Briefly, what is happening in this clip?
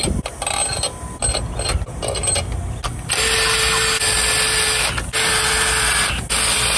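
Head bolts being dropped into a cylinder head with light metal clicks.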